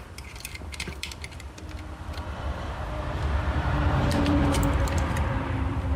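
Light plastic clicks and rattles from handling a disassembled Logitech G203 mouse as its circuit board is worked loose from the shell, giving way about halfway through to a softer, longer rubbing of plastic and board.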